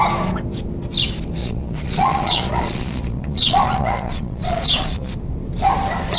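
A faint animal call repeated steadily, one short call about every second and a half, over a low background hum.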